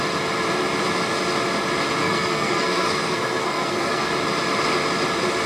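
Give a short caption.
Honda Ruckus scooter engine droning at a steady cruise over wind and road noise.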